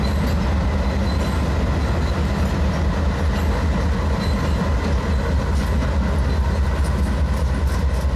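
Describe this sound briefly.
Several BNSF diesel-electric locomotives, GE C44-9W and EMD four-axle units, rolling past slowly at close range. Their engines give a heavy, steady low rumble, with scattered clicks of the wheels over the rail joints and switches.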